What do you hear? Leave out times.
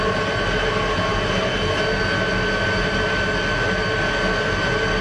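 MiG-15 jet engine running steadily on the ground, a constant high whine over a rumble.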